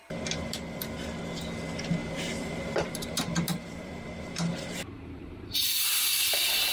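Light clicks and knocks of hand work at a front brake caliper's bleed nipple over a steady hum. About 5.5 s in comes a loud hiss of air venting from a hand-pumped pressure brake bleeder on the master cylinder reservoir, slowly fading.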